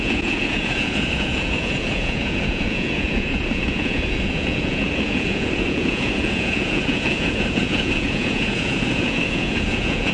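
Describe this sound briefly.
Freight train of tank cars rolling past at steady speed: a continuous rumble of wheels on rail, with a steady high-pitched ring over it.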